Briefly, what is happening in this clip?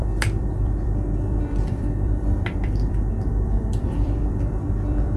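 Scattered light clicks and taps as a T5 UVC germicidal lamp fixture is handled and switched on.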